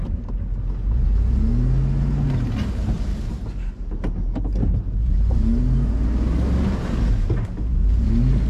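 Truck engine revved up and let back down three times, straining to pull a hooked-up camper trailer out of a rut it is stuck in.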